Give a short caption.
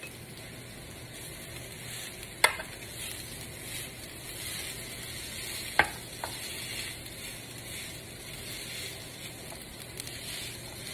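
Food sizzling steadily on the hot plates of a waffle maker, with several sharp clicks and clinks of a utensil.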